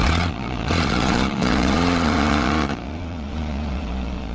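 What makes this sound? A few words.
tractor engine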